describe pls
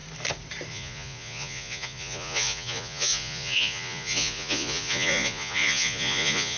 NAGRA IV Recorder
This is a recording of all the mechanical parts of a NAGRA IV audio recorder. Mechanical parts, sound of the magnetic tape ect...
Recorded with a Neumann TLM103